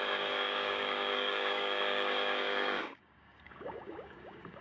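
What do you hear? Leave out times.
FLEX FX2271 24-volt cordless reciprocating saw running with its nose in a tub of water, a steady motor whine with splashing, still working normally after its water test.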